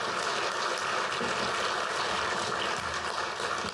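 Audience applauding: many hands clapping together in a steady, dense stream.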